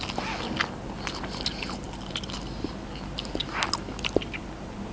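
Plastic spoon and fork clicking and scraping in a plastic takeaway box as rice is scooped up, with quiet chewing. A few small, scattered clicks and short scrapes, the longest scrape about four seconds in.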